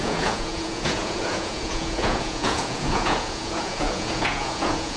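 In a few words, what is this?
rolling suitcase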